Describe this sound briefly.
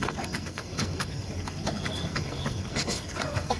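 Wooden spoon stirring white chocolate chips into a warm mixture in a stainless steel saucepan: faint, scattered taps and scrapes of the spoon against the pan.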